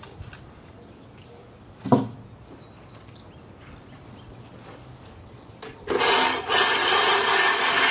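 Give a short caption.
Reel lawn mower's spinning blades whirring and clattering as they cut tall grass.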